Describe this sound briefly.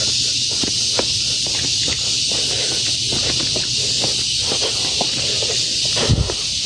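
A steady high-pitched hiss of forest insects runs throughout, with quick footsteps on concrete steps.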